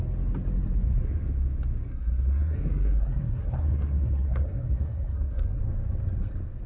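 Cabin sound of a 2006 Mitsubishi Pajero iO with its 2.0-litre petrol engine, driving along: a steady low engine and road rumble, with a few faint clicks.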